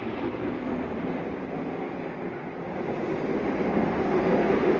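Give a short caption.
F-15 Eagle fighter jets taking off.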